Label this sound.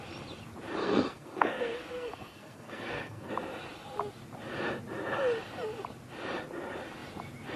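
footsteps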